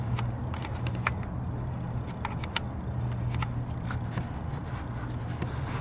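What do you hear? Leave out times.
Scattered light clicks and scrapes of hand tools and parts being handled in the engine bay during a spark plug change, over a steady low hum.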